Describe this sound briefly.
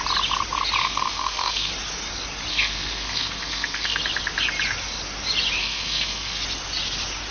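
Nature ambience of frogs and birds.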